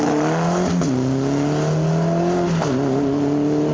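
Mitsubishi Lancer Evolution rally car's turbocharged four-cylinder engine accelerating hard away through the gears. Its pitch climbs steadily and drops sharply at two upshifts, about one second and nearly three seconds in.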